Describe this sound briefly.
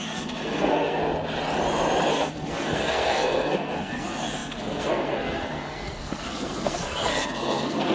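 Arrma Kraton EXB RC truck driving on a 4S battery, its Castle 1717 brushless motor whining up and down in pitch with the throttle over a rough rushing noise.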